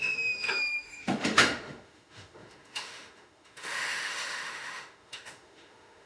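A front door being shut: a high squeak about a second long, then a loud latching knock. A few seconds later the venetian blind on the door's window is let down with about a second of rattling slats, followed by a few small clicks.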